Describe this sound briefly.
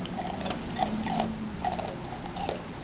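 Rhodesian Ridgeback licking an emptied food bowl.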